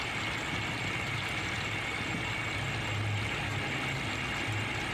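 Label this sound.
frying pan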